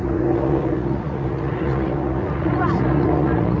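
A steady engine drone running in the background, its pitch shifting slightly a little before three seconds in.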